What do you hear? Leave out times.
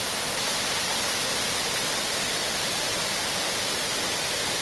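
Steady rush of water pouring over rock at the top of a waterfall.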